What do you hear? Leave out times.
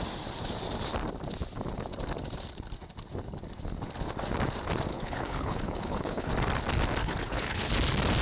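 Wind buffeting the microphone of a moving kite buggy, mixed with its wheels rolling over shingle.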